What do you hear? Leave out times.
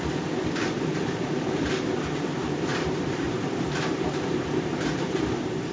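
Candy Grand'O Vita 7 kg front-loading washing machine tumbling a half load in rinse water on a deep-rinse cycle: a steady churning of the turning drum with water sloshing and frequent light clicks.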